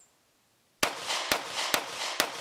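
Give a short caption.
FN Reflex 9mm micro-compact pistol firing.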